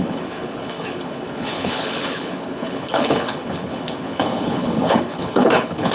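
Small cardboard box being opened by hand and its packaging handled: a brief hiss about two seconds in, then a run of clicks and rustles of cardboard and packing, loudest a little before the end.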